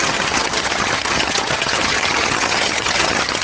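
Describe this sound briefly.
Heavy rain pouring down steadily, a dense patter of drops striking a surface.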